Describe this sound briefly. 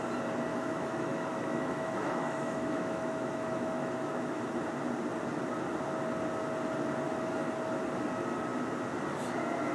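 Kintetsu 8800 series electric train under way, heard on board: steady whine from its field-phase-controlled DC traction motors and gearing over the rumble of wheels on rail.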